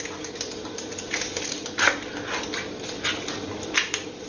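Rapid, irregular light clicks and taps from handling a can of condensed milk over a blender jug, over a faint steady hum.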